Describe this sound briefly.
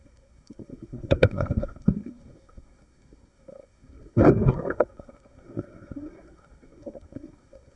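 Muffled underwater rumbling picked up through a diving camera's housing, broken by several louder rushing and knocking bursts at irregular intervals.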